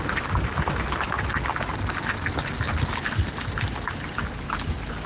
Sound effects > Vehicles
slow moving car wintertyres2
Car with studded tyres moving at idle speed on a paved parking lot. Recorded in an urban setting on a parking lot in near-zero temperature, using the default device microphone of a Samsung Galaxy S20+.
car, asphalt